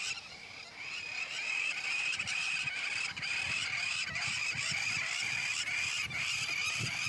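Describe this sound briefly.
A vast flock of red-billed quelea chattering: a dense, unbroken twittering of thousands of small birds at once.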